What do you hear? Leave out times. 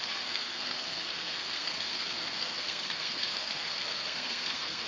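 Thin waterfall of many small streams and drips falling down a rock face and splashing into its plunge pool: a steady, even patter and rush with a strong high hiss.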